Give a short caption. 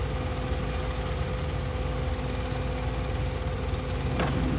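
Heavy diesel engine of a wind turbine blade transport vehicle running steadily.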